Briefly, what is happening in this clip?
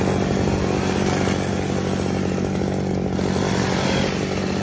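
Echo two-stroke gas hedge trimmer engine running steadily.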